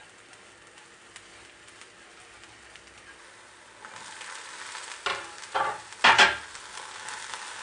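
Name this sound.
frying food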